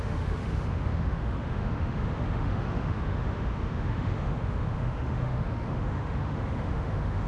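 Steady rumble of road traffic and city street noise, with no single event standing out.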